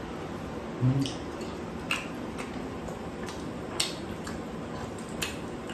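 Metal chopsticks clicking against a pan and bowls during a meal: a few separate sharp clicks, with soft chewing. About a second in, a short low hum from one of the eaters comes with the loudest click.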